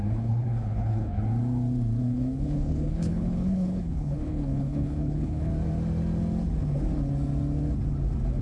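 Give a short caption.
Opel Manta rally car's engine heard from inside the cabin, driven hard along a stage: the pitch climbs under acceleration, drops at each gear change, and eases off and picks up again several times. A few sharp ticks stand out now and then.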